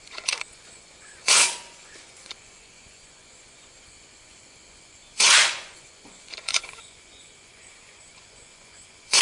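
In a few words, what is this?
air rifle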